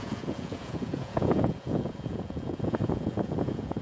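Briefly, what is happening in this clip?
Two-wheeler riding along with its engine running under wind buffeting the microphone.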